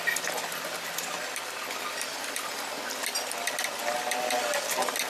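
Eating with chopsticks: a scattered run of small sharp clicks, wooden chopsticks tapping on a plate along with chewing, busiest in the second half.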